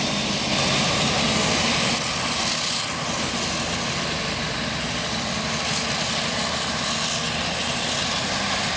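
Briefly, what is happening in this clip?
Claas Jaguar 980 self-propelled forage harvester chopping maize under load: a steady heavy engine drone with the rushing of the chopper and of the chopped crop blown through the spout, together with the Fendt 820 Vario tractor running alongside with the dumper.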